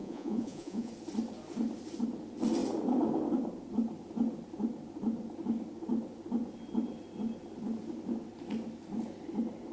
Iglesias CI, Italia - battiti di vita
reparto ostetricia ginecologia S. Barbara - tracciato - Tracce di vita